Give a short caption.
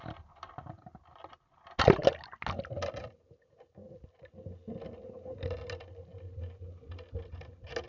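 Underwater camera plunging into the sea and sinking.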